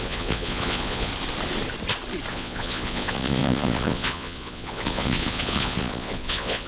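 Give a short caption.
People wading and pushing through reeds and brush in a marsh: rustling stems, footsteps and water sloshing, with a few sharp knocks.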